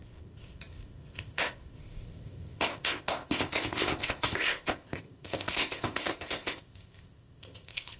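A deck of tarot cards being shuffled by hand: quiet handling with a single click at first, then a quick run of papery card clicks and flicks from about two and a half seconds in until near the end.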